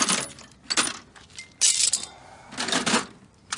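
Metal hand tools clattering and jangling as a hand rummages through a red metal toolbox, in several short bursts.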